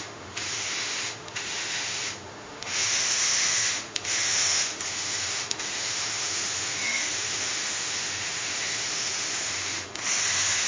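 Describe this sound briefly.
Two LEGO motors driving a small wheeled robot, a geared whirring hiss that starts and stops as the robot is driven by remote-control commands.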